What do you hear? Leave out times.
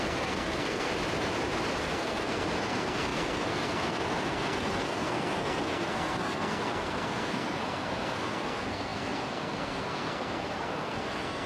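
R62A subway train on the 7 line pulling out of an elevated station, its wheels and motors on the steel structure making a loud, steady rumble.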